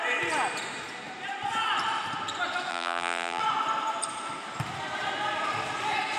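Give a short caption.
Indoor futsal play: players shouting and calling to each other across an echoing sports hall, with the ball being kicked and bouncing on the court floor.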